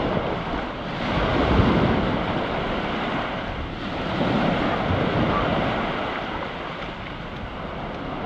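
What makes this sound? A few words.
ocean waves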